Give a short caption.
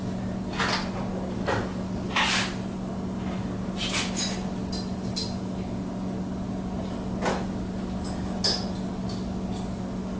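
Hand tools being handled: scattered light knocks and clicks.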